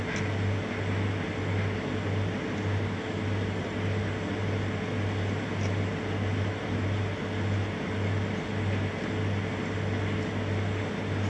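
A steady low machine hum that throbs about twice a second, over a faint even hiss, with a couple of faint clicks.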